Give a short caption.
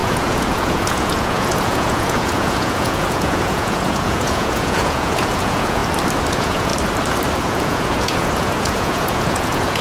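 Steady rain: an even hiss with many scattered, sharp drop ticks.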